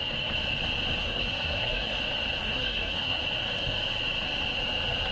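Search-and-rescue helicopter heard from inside its open cabin door while hovering: a steady rush of rotor and engine noise with a constant high whine.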